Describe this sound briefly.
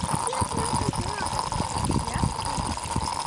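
Water gurgling and bubbling as it wells up out of a hole in the ground around a buried pipe opening, in irregular bursts: an underground water leak pushing up hard enough to wash gravel out of the hole.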